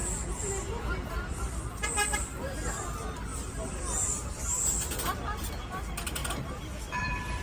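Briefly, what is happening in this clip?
Busy tram-stop street ambience: waiting people chattering over a steady low traffic rumble.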